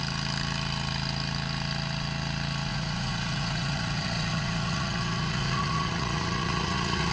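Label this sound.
trencher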